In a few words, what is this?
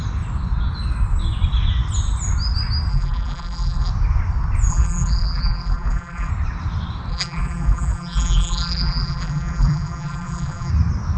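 bird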